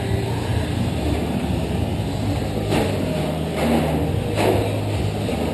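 Radio-controlled short-course trucks racing on a dirt track: motors whining up and down as the trucks accelerate and brake, with sharp knocks about two and a half and four and a half seconds in.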